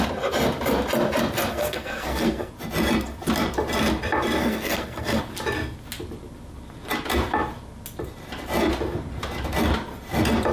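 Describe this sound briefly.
Spokeshave cutting shavings from a wooden pickaxe handle in quick, repeated scraping strokes.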